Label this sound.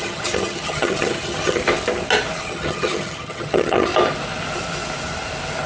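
stirring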